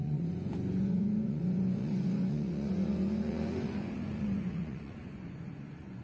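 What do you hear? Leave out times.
Ford Mustang GT's 5.0-litre V8 accelerating, heard from inside the cabin.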